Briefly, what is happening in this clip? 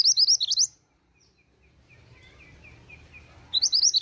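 Mantenan (a minivet) singing.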